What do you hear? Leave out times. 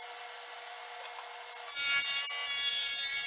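Table saw with a dado stack cutting grooves in plywood shelves.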